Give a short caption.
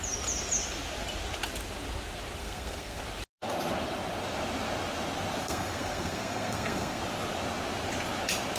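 Steady rushing of a mountain stream over rocks, a continuous even noise with a few faint clicks.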